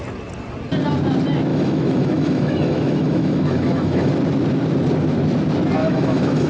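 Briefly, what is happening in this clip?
San Francisco cable car running along its track: a loud, steady rumble from the moving car and its grip on the cable.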